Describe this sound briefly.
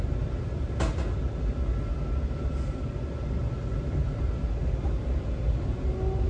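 A WMATA 7000-series Metro railcar running between stations, heard from inside.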